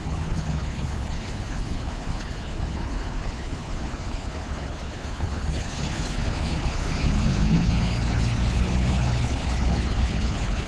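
City street traffic: a steady wash of road noise with the low engine drone of passing heavy vehicles, one engine rising in pitch about seven and a half seconds in and then holding.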